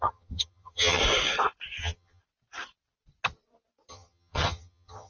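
Scattered light clicks and knocks of handling, with a short rush of noise about half a second in and a shorter one about one and a half seconds in.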